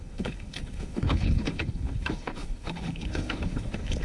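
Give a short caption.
Wind buffeting the microphone and water slapping against a kayak hull, with scattered small knocks and clicks of gear on the boat.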